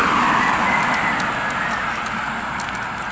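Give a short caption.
A road vehicle passing close by.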